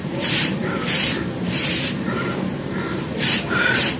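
Bristle hairbrush stroked briskly over short, product-coated hair: faint scratchy swishes about one every half second, with a short gap in the middle.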